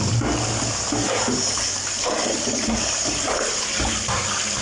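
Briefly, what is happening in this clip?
Kitchen tap running into a stainless steel bowl as hands swish and rinse shredded dried fumbwa leaves.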